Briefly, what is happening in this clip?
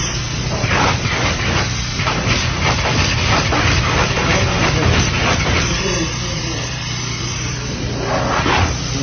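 Spray foam gun hissing steadily as it sprays polyurethane insulation foam into floor joist bays.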